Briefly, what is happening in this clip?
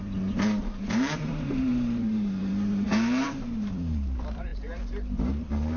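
Mazda Miata's 1.6-litre four-cylinder engine heard from inside the cabin, driven hard through the gears of its 5-speed.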